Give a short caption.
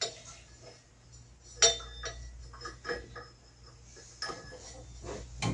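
Hands fitting a new urethane drive belt onto the metal pulleys of a Busy Bee B324 bandsaw: irregular rubbing and scraping of the belt on the pulleys, with scattered clicks and knocks.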